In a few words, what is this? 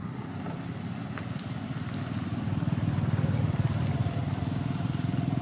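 engine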